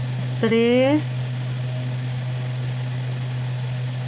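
Steady low hum, with a woman's voice briefly saying one counted word, "tres" (three), about half a second in.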